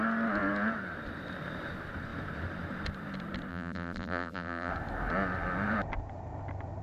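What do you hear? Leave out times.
Motocross bike engine heard from the bike's own camera, revving up and falling back again and again as it is ridden hard through the turns and gears, with scattered sharp ticks over it.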